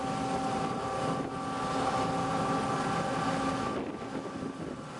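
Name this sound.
engine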